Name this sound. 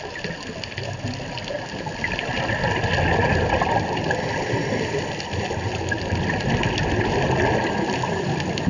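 underwater bubbles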